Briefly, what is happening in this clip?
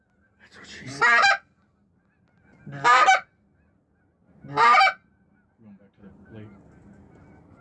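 Geese honking.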